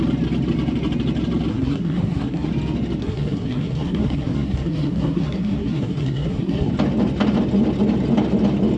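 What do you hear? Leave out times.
Race car engine heard from inside the cockpit, idling with a steady low rumble.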